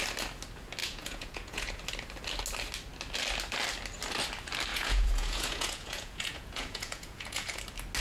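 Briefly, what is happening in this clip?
Small clear plastic bags of game pieces crinkling in irregular rustles as they are handled and pulled open.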